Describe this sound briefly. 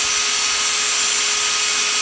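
Electric drill speeding up and boring into aluminium with a fresh bit that cuts in at once.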